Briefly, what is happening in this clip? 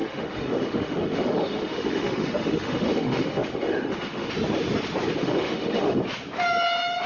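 Passenger train hauled by an ÖBB Class 2016 'Eurorunner' diesel-electric locomotive running, heard from an open carriage window: a steady rumble.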